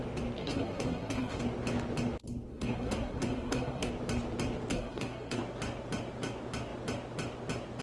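Heritage ceiling fan running with a steady motor hum and a regular ticking about four times a second. One hum note stops about halfway through, and the sound drops out for an instant twice.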